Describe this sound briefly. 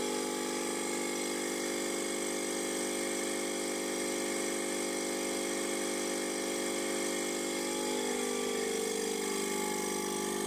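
DWM Copeland semi-hermetic reciprocating compressor running steadily, its three-phase motor fed from 240 V single phase through run capacitors. It makes an even, many-toned hum with mechanical clatter over it.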